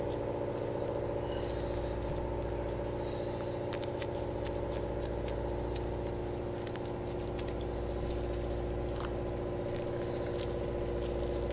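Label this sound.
motor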